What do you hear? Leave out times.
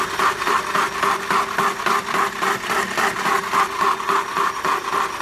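San Rocco MEC 80 horizontal boring machine running under cut, with a steady motor and gearbox hum.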